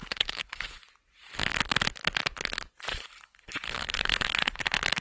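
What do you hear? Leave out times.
Leather gloves rubbing and creaking right beside binaural dummy-head microphones.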